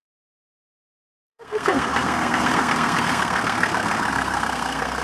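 Silence for about the first second and a half, then a vehicle engine idling steadily.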